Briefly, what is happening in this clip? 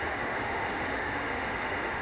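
Running sound inside the Meitetsu 1000 series electric train, motor car Mo 1066, travelling at steady speed.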